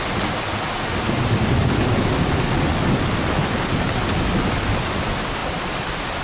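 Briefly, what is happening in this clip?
Thunderstorm: steady heavy rain hissing, with thunder rumbling.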